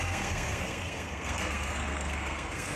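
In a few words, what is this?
engine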